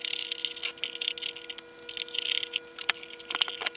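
Scraping, rubbing and a few sharp clicks of a plastic oscilloscope case being gripped and pulled at by hand. The case does not come free: it is still held by two hidden screws.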